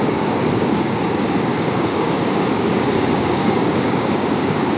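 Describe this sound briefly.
Steady rushing of sea surf and wind, even throughout with no distinct events.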